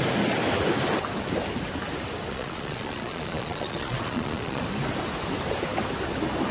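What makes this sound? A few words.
ocean surf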